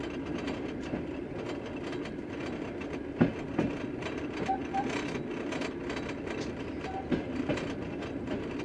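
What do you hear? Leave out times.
Passenger train car rolling along the track, heard from on board: a steady rumble with irregular knocks and clicks.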